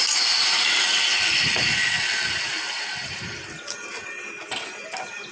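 Hand-held electric circular saw noise, a high hiss fading steadily away over about four seconds, followed by a few faint taps as plywood strips are handled.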